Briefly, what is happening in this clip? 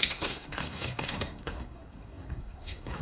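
Foil wrapper of a Pokémon booster pack crinkling and crackling as it is torn open and the cards are slid out.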